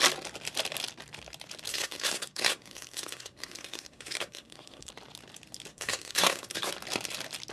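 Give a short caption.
2023 Prizm Draft Picks trading cards being handled: flipped through, slid and stacked against each other, with crinkling of pack wrappers, in irregular short bursts.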